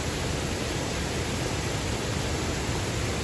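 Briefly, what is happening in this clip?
Creek water rippling and running over shallow rocks, a steady rush.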